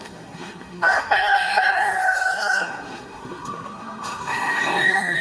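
Rooster crowing twice: a loud, long crow about a second in, lasting about two seconds, then a second crow near the end.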